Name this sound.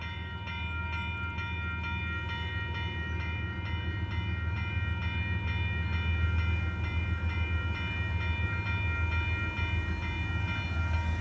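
crossing bell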